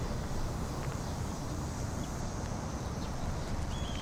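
Low rumbling wind and handling noise on a handheld camera microphone while walking on asphalt, with a bird chirping once near the end.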